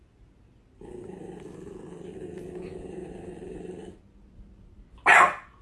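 A stocky pit bull–type dog growling steadily for about three seconds. A single brief, loud burst follows near the end.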